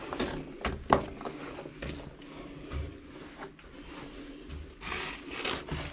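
Scrapes and sharp knocks in a small echoing space: a cluster of knocks about half a second in, the loudest among them, and a longer rustling scrape near the end.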